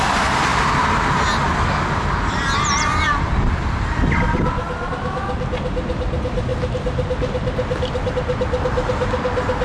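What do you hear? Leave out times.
Street traffic at an intersection.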